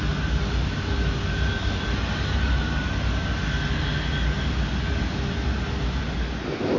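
An Airbus A340-600's four Rolls-Royce Trent 500 turbofans at low taxi power: a steady low rumble with a faint high whine over it. Near the end the rumble drops away and a brief louder rush of wind noise takes over.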